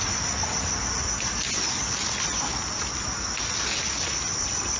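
Insects chirring steadily at one high pitch, with a few faint clicks and rustles from the bean vines being handled. The sound drops out for a split second near the end.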